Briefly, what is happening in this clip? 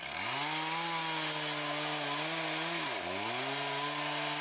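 Stihl MS440 two-stroke chainsaw revving up and down in quick repeated blips while limbing branches.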